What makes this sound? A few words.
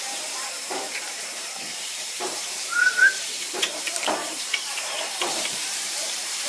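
frying pan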